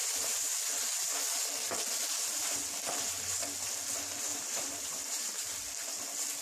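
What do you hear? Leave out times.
Moong dal halwa frying in a nonstick pan and sizzling hard just after hot water has been added; the sizzle gradually eases as the water cooks off. A wooden spatula stirs through it, with a few sharp knocks against the pan.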